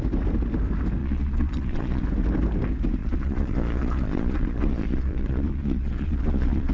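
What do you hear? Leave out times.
Wind rushing over the microphone of a camera riding on a mountain bike, with scattered knocks and rattles from the bike and tyres over rough trail.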